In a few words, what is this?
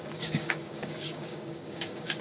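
book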